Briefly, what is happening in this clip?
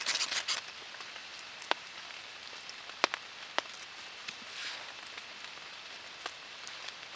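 Steady rain with scattered louder drips.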